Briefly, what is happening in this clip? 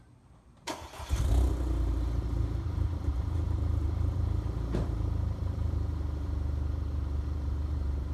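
2013 Audi A4's engine starting.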